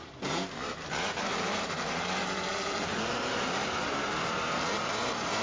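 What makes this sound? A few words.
race car engine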